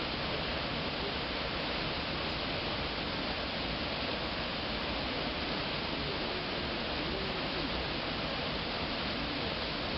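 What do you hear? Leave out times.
Ryuzu Falls, a twin-stream mountain cascade, rushing steadily: a loud, unbroken noise of falling and churning water.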